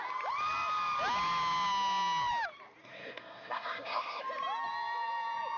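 A crowd of children shouting and cheering together, many high voices at once; the shouting breaks off for about a second just before the middle, then picks up again.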